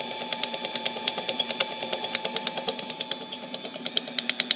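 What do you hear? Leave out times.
Mini metal lathe running, with a steady motor and gear whine and rapid, uneven clicking as a tap in a hobbing jig cuts teeth into the spinning bolt.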